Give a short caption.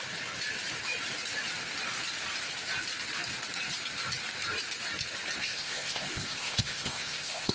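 Many power looms running together: a loud, dense, steady mechanical clatter with no let-up.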